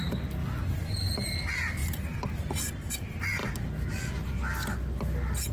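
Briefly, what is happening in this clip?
Heavy cleaver chopping through pomfret onto a wooden chopping block.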